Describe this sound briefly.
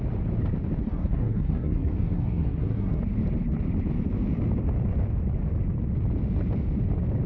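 Wind from the hang glider's airspeed rushing over a glider-mounted camera's microphone in flight: a steady, loud rushing noise, mostly low.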